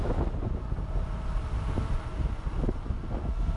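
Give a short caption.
Wind buffeting the microphone of a camera on a moving electric mountain bike, over the low rumble of its tyres on the road.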